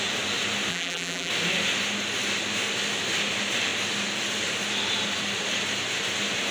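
Large-format outdoor banner printer with KM512i printheads running mid-print, its print carriage sweeping back and forth over the banner, giving a steady mechanical whir and hiss.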